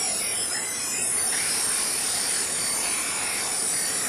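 Steady hissing, static-like noise, with a thin high whine joining it about a second in.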